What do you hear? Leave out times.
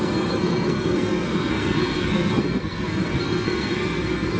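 Airbus Beluga ST's twin General Electric CF6-80C2 turbofans running on the ground.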